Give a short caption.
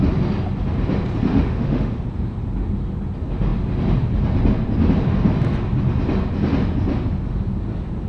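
Freight train boxcars rolling past, their steel wheels clacking over rail joints above a steady rumble.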